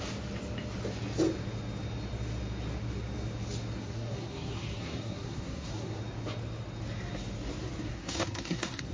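Steady low hum of shop refrigeration, with a single sharp knock about a second in. Near the end, plastic bags of flour rustle and crinkle as a hand sorts through a box of them.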